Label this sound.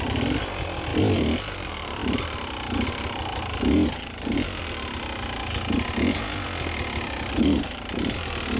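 motorcycle engine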